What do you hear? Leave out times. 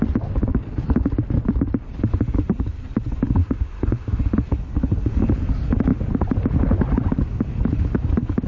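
Mountain bike riding fast down a dirt singletrack: heavy wind buffeting on the microphone over the rolling of knobby tyres on dirt, with frequent small knocks and rattles from the bike over rough ground.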